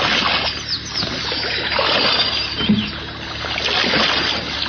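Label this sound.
wading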